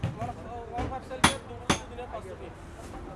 Hidd, Bahreïn - Marché aux poissons de Hidd - Bahrain
Fin de journée au marché aux poissons de Hidd - Bahrain
Hidd fish Market - Bahrain
محافظة المحرق, البحرين, 8 June, 18:30